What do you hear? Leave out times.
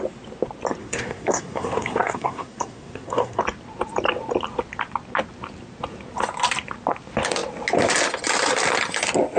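Close-miked chewing and wet mouth sounds of someone eating soft mango mochi ice cream: many small clicks and smacks, with several louder stretches of chewing.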